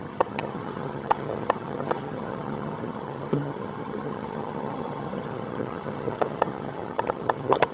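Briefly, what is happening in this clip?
Steady low hum of passing traffic and engines, with scattered sharp clicks and knocks from the body-worn camera and things being handled close to it.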